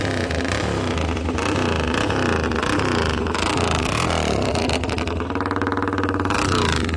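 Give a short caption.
Vintage racing motorcycle engines running and revving hard, several pitches overlapping.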